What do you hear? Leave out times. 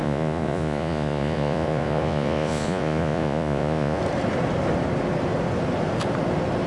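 Steady hum of ship's machinery and ventilation heard on an open deck.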